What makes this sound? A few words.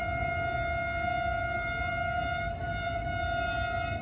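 train horn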